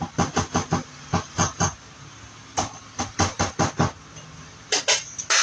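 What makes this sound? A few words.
makeup palette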